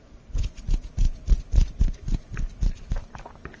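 Soft noises made by hand close to one side of the microphone as an ASMR trigger: a rapid, irregular run of small clicks and scratches lasting about three seconds.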